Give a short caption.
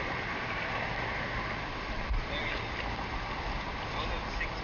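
Low, fluttering rumble of wind and handling on a small action camera's microphone.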